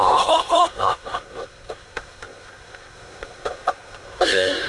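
A young woman laughing, in a loud burst at the start that runs about a second and a half, with a second short laugh near the end.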